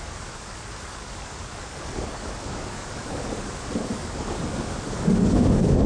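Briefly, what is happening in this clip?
Steady rain falling, with thunder rolling in.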